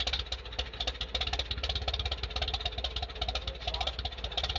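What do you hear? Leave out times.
A 1929 McCormick-Deering tractor's four-cylinder engine idling, with a steady, even firing beat.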